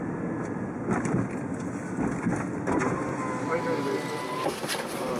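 Steady running noise inside a slow-moving car, broken by several sharp clicks and knocks, the loudest about four and a half seconds in. A steady tone sounds for under two seconds shortly before that knock.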